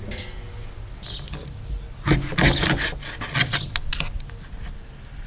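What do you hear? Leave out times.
Food-preparation handling: a series of sharp knocks and smaller clicks and rubbing on a wooden surface.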